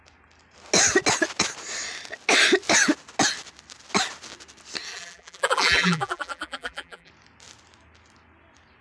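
A person's loud, breathy vocal bursts without words, from about half a second in to about six and a half seconds in, ending in a quick run of short pulses.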